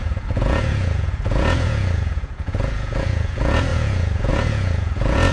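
Honda CB300R's 286cc single-cylinder four-stroke engine, warmed up, running through its stock exhaust and revved in short throttle blips about once a second, each rising and falling. Really throaty.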